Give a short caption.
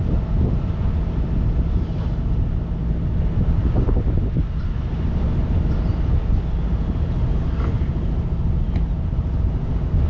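A sailboat's auxiliary engine running steadily while motoring under way, with wind noise on the microphone.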